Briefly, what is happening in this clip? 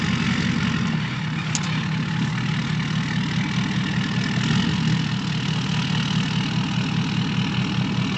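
Pickup truck engine running steadily at low speed with a low drone.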